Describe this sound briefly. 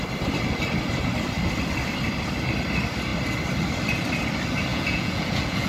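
M62 diesel locomotive's two-stroke V12 diesel running as it hauls a maintenance train past, with the steady rumble of the wagons' wheels on the rails.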